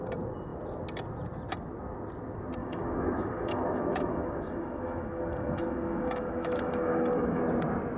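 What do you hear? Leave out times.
Adjustable wrench tightening a galvanized steel fitting onto a threaded pipe, with scattered sharp metal clicks and knocks as it turns.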